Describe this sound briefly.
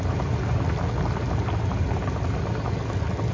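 A pot of chicken sinigang boiling with a steady bubbling hiss.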